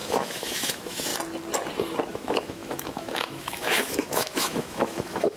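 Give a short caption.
Close-miked chewing and lip smacking on soft durian mille-crêpe cake, a steady run of small, sharp mouth clicks.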